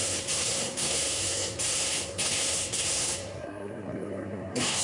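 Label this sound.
spray gun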